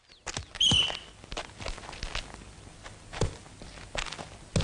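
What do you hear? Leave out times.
Volleyball play: a string of sharp slaps and thuds at uneven intervals, hands striking the ball.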